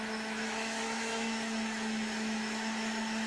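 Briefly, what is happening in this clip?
Handheld electric palm sander running steadily with a high motor whine as it is pressed against a coffin's side panel.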